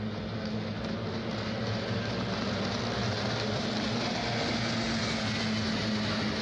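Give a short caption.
A pack of kyotei racing boats' two-stroke outboard motors running flat out, a steady high drone that grows louder as the boats sweep through the turn.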